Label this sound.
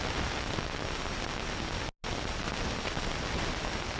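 film noise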